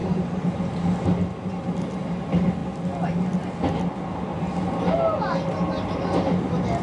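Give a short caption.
Izukyu Resort 21 electric train running at speed, heard from the front cab: a steady running hum with scattered clicks of the wheels over rail joints.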